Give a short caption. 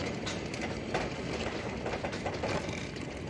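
BT battery-electric reach truck driving: a steady rumble and rattle of the truck rolling over the floor.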